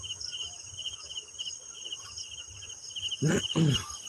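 Insects chirring in a steady, pulsing chorus at several high pitches. A man's voice cuts in with two short syllables about three and a half seconds in.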